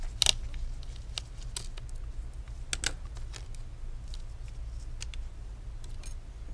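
Irregular small clicks and taps from hands handling the Wi-Fi card's antenna cable connectors on a laptop motherboard, with a cluster of clicks about two and a half seconds in, over a steady low hum.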